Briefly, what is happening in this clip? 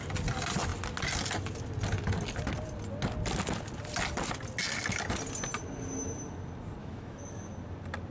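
Handling noise from a camera tripod being picked up and repositioned.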